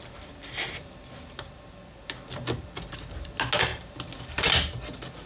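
Light plastic clicks and taps from a 3D-printed lid being fitted and pressed onto a 3D-printed Raspberry Pi housing, with louder clacks about three and four seconds in as it goes into place.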